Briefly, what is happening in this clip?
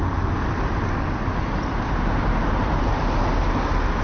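Steady street traffic: cars passing on the road close by, a continuous wash of tyre and engine noise.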